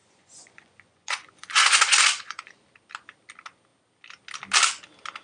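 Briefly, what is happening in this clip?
Plastic pieces of a 3x3 Rubik's cube clacking in rapid runs as its layers are turned fast in a speedsolve.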